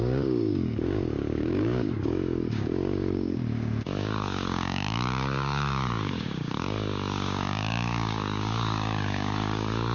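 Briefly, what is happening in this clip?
Small single-cylinder four-stroke pit bike engines revving up and down as the bikes ride, their pitch sweeping repeatedly.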